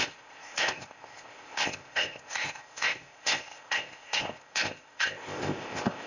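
Hammer blows on the bent steel blade of an old post hole digger held over an anvil horn, straightening it: about eleven ringing metal strikes, a second apart at first and then two or three a second, stopping about five seconds in.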